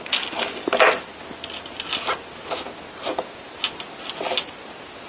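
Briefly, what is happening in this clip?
Paper sleeve sliding off an iPod nano's clear plastic box and the plastic case being handled: irregular rubbing, rustling and clicks.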